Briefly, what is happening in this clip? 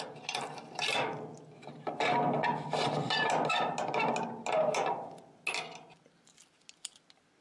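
Bunch of keys jangling and clicking against a brass padlock as it is unlocked and unhooked from a steel sliding door bolt, with metal rattling and scraping.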